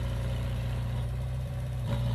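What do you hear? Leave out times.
Diesel engine of heavy earthmoving machinery running steadily under work.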